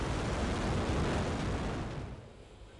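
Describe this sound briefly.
Rushing noise of a ballistic missile's rocket motor at lift-off.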